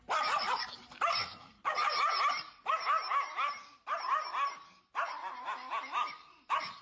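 Chihuahua barking in rapid strings of high-pitched yaps, about seven volleys of roughly a second each with short breaks between them.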